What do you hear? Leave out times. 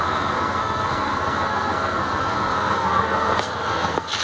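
Diesel truck engine running steadily.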